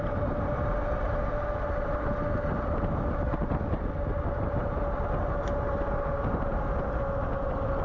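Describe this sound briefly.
Aniioki A8 Pro Max e-bike's electric hub motor whining under full throttle at about 30–38 mph.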